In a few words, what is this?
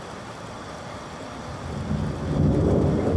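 thunderstorm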